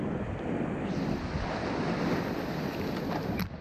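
Rushing whitewater of a creek in flood around a kayak. About three and a half seconds in there is a single sharp knock, after which the water noise suddenly drops.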